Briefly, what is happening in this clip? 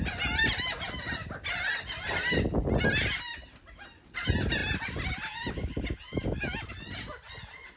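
A flock of laughing gulls calling non-stop as they mob food, many short squawking and laughing calls overlapping one another.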